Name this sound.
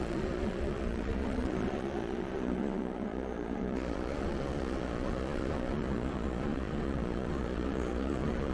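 metro train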